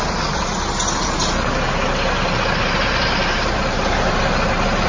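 Tow truck's engine running steadily, a low rumble that grows slightly louder, with road traffic around it.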